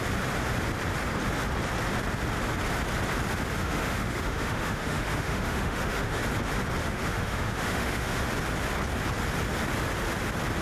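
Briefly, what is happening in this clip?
Steady wind rush on the microphone of a camera mounted on a 2005 Honda VFR800 riding at road speed, with the motorcycle's engine and tyre noise beneath it.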